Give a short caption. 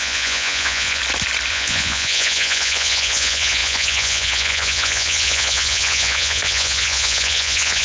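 Chunks of meat frying in hot oil in a cast-iron kazan: a steady sizzle with frequent sharp pops and crackles.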